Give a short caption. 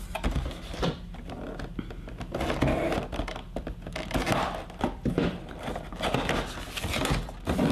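Packaging crinkling and rustling as it is handled, a dense run of irregular crackles.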